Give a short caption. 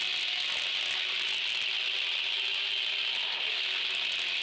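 Large circular saw blade of an 1880s Gaar Scott sawmill cutting steadily through a big ash log, loud and even.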